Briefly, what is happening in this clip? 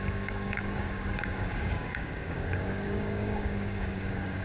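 Kymco scooter engine running steadily under way.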